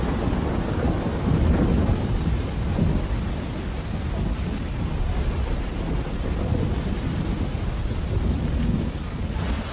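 Heavy tropical thunderstorm: a steady downpour of rain over a continuous low rumble of thunder. About a second before the end the rain turns to a sharper, brighter hiss.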